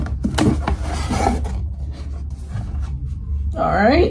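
Cardboard perfume gift-set box being opened by hand, its packaging scraping and rubbing with small clicks. The handling is busiest in the first two seconds, then quieter.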